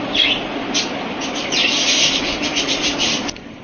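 Small birds chirping, a few single chirps and then a dense run of high chirps, over a steady low hum. All of it cuts off suddenly near the end.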